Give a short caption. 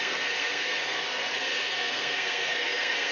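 Dyson Airwrap curling barrel blowing hot air at its highest setting while curling a lock of hair.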